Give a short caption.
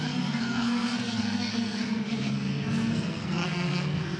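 A pack of compact stock cars racing on a short oval, several engines running together, their pitch rising and falling over and over as the cars accelerate and lift for the turns.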